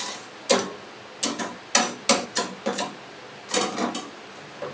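Steel ladle clinking and scraping against the inside of a stainless steel pot while stirring sugar into water to dissolve it: about a dozen irregular taps, bunched in the middle.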